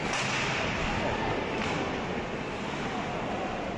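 Ice hockey stick slapping the puck: one sharp crack about a third of a second in, ringing on in the rink, and a fainter click near two seconds, over a steady haze of rink noise.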